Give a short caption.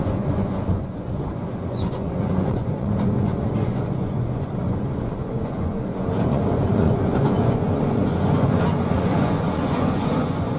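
Intercity bus running at speed, its engine and road noise heard from inside the cabin.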